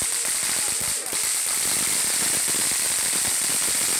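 Ground fountain firework spraying sparks: a steady loud hiss with dense crackling pops, dipping briefly about a second in.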